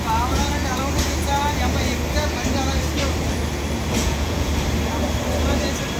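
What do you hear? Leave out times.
LHB passenger coaches rolling slowly past along a platform with a steady low rumble as the train comes in to stop.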